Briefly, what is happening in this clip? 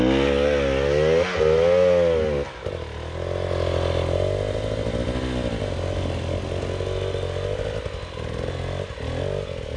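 Enduro dirt bike engines on a steep rocky climb, revving hard in short bursts with the pitch sweeping up and down again and again.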